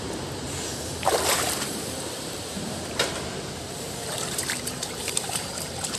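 Pool water splashing and lapping as children swim and kick, over a steady low hum, with one louder burst about a second in.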